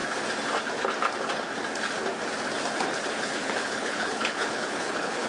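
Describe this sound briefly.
Steady hiss and splash of water spray along the hull of a skipjack pole-and-line fishing boat, with the boat's engine running underneath and scattered small knocks.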